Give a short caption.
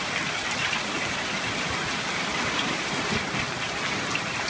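Heavy hail and rain pelting down: a loud, steady hiss of countless small ice stones and drops striking surfaces.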